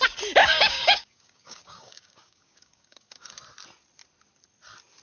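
A run of high, gliding whine-like calls that stop abruptly a little over a second in, followed by faint chewing and mouth sounds of a banana being eaten.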